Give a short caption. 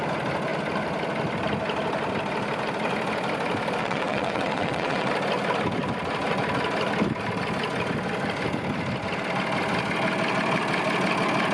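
Massey Ferguson 250 tractor's three-cylinder Perkins diesel idling steadily.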